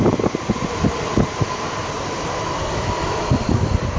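DB class 440 (Alstom Coradia Continental) electric multiple unit passing close by, with a steady electric whine over irregular low rumbling thumps.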